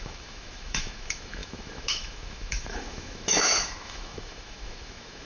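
Small metal parts and tools being handled: a few sharp separate clinks, then a louder, longer clatter about three and a half seconds in.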